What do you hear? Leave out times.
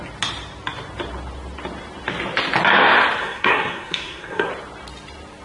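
Light taps and clicks of a small screwdriver and cable parts being handled on a wooden workbench.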